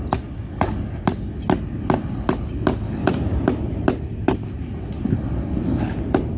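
Small mallet driving a metal tent peg into sand: about a dozen sharp, evenly paced blows, roughly two and a half a second, then a short pause and two more blows near the end.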